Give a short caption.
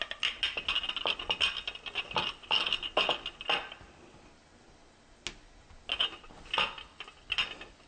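Rolling pin worked back and forth over dough on a board, giving sharp clacks and a rattling whir in two spells with a short pause between.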